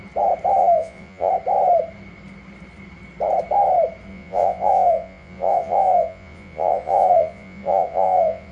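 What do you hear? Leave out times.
Spotted doves cooing.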